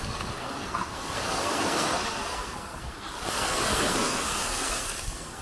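Small waves breaking and washing up the sand at the water's edge, the surf rising and falling, with wind buffeting the microphone.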